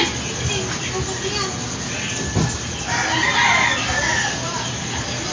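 A rooster crowing, a long call about three seconds in, with a short falling call shortly after the start.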